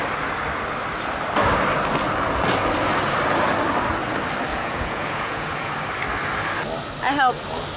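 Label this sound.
traffic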